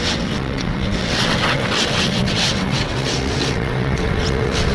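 Phone-handling noise: the phone rubbing and scraping against clothing or the hand while walking, with irregular short strokes, the loudest about halfway through. A low steady hum runs underneath.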